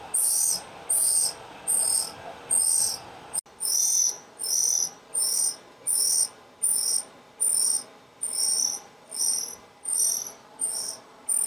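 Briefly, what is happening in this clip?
K.O. Lee tool and cutter grinder rough-grinding a drill bit turned in a cam relieving fixture.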